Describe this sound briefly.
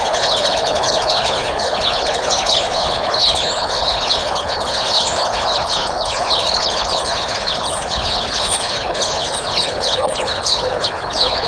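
Small birds chirping repeatedly over a steady background noise.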